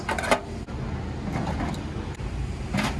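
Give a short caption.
Keys jangling and sharp metal clicks and clatter as wall-mounted coin-operated vending machines are unlocked and their doors opened, in several short clusters, over a low steady hum.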